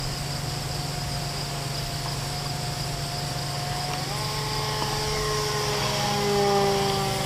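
Electric motor and propeller of an RC model Cessna 350 Corvalis whining in flight. The whine grows louder from about halfway through, peaks near the end and drops slightly in pitch as the plane passes. Crickets chirp steadily underneath.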